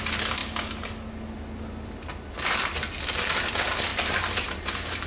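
Spoonfuls of dry custard powder being scooped and tipped into a stainless steel saucepan: a dry, scratchy rustle in two bursts, one at the start and a longer one about two seconds in.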